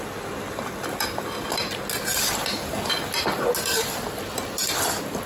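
A metal spatula scraping and knocking against a nonstick kadai while fried paneer cubes in thick sauce are stirred, in a handful of irregular strokes.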